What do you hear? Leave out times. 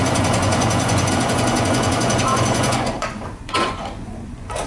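Computerized sewing machine stitching a seam in knit fabric at a steady fast speed, a rapid even stitch rhythm.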